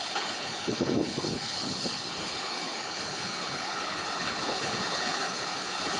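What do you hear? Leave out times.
Steady hiss of steam from a steam locomotive at the platform.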